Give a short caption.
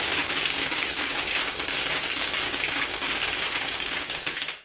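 Homemade soda-bottle airsoft machine gun fed by an air compressor blowgun, firing full-auto: a continuous blast of compressed air with a dense rattle of pellets streaming out and striking the target.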